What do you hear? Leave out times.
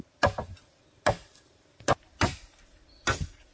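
Wood being chopped with a blade.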